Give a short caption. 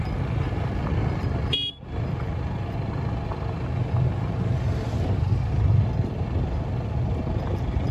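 A motor vehicle's engine running steadily with a low rumble.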